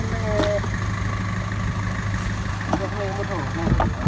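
Small cargo truck's engine idling steadily, a low even hum.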